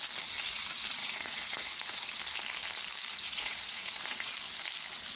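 Pork butt steaks sizzling on a Blackstone flat-top griddle running hotter than needed, as barbecue sauce is squeezed onto them: a steady hiss dotted with small crackles.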